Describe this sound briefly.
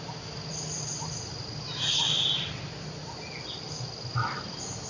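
Insects chirping steadily with a continuous high trill.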